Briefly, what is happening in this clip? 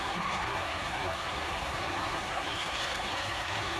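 Stream flowing steadily, an even rush of water.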